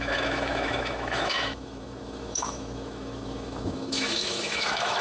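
Soaked chickpeas slid from a ceramic bowl into an empty pressure cooker pot, rattling for about two seconds, then a sharp click. About three and a half seconds in, water is poured from a glass jug into the pot and fills it.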